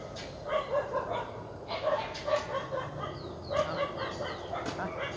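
An animal calling in quick, short yelps, several a second, starting about half a second in and running in runs with short breaks.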